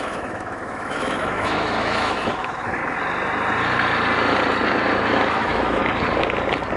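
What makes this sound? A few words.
scooter engine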